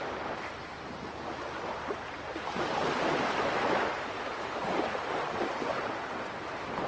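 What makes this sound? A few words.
wind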